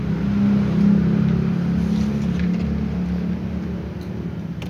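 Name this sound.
vehicle engine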